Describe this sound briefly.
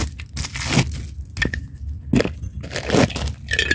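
Metal lid of a Funko Soda collectible can being worked open by hand: a series of short scrapes and crackles.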